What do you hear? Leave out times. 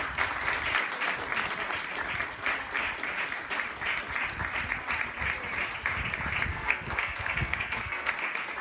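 Sustained applause from a crowd clapping by hand, dense and steady throughout.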